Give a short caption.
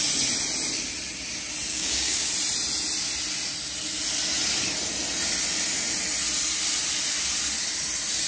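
1889 Baldwin 2 ft gauge steam locomotive venting steam.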